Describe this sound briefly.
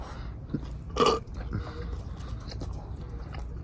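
A man chewing a burger with his mouth open.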